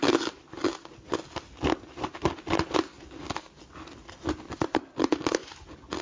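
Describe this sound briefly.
Crushed ice crunching between the teeth as a mouthful is chewed, a rapid irregular run of sharp crunches.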